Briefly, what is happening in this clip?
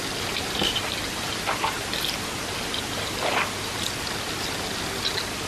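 Close-miked eating of spicy Shin ramen noodles: wet slurping and chewing.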